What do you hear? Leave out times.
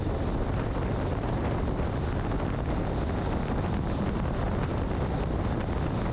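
Steady running noise of an ÖBB class 4024 Talent electric multiple unit at about 140 km/h, heard in the driver's cab: wheels on rails and rushing air.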